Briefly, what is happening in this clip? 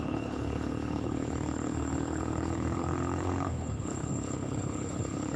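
Bus engine running under way, with road and wind noise through an open doorway.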